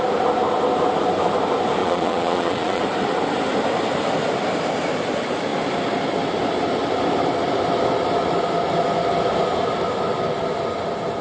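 Freight train passing at line speed, its wagons giving a steady rolling rumble that eases slightly near the end.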